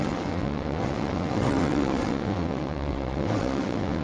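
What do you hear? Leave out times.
BMW 330d's three-litre straight-six diesel, fitted with a 340i exhaust, idling steadily.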